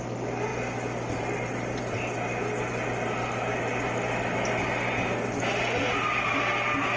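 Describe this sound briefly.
Aquarium filter running: a steady trickle of moving water over a constant low hum.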